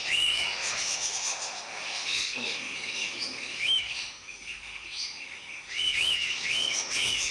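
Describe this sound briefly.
Budgerigars chattering: a dense, continuous stream of short chirps and warbles.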